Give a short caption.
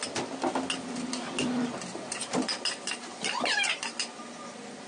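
Utensils clinking and scraping against a wok and a mixing bowl as garlic and ginger are scraped in and stirred: irregular clicks and taps throughout.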